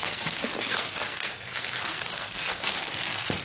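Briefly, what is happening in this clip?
Plastic shrink wrap being peeled off an iPad Air box. First come scattered sharp crinkles and ticks as fingers work at the film.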